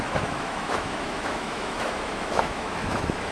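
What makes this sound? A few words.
footsteps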